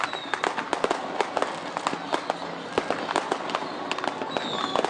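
Strings of firecrackers set off from fishing boats, crackling in a dense run of rapid, irregular bangs, with a thin high whistle-like tone sliding down near the end.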